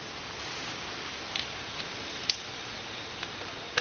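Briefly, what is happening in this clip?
Steady background hiss.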